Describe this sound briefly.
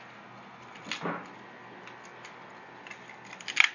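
Split pecan logs being handled and stacked in an offset smoker's firebox: a few separate clunks and scrapes of wood on wood and metal.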